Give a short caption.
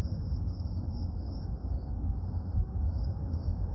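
Insects chirping in a steady chorus of rapid, even pulses, high-pitched, over a louder low rumbling noise that swells and fades.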